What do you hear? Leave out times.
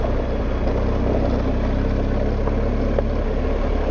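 Motorcycle under way: its engine running steadily with an even rush of noise over it, with no pauses.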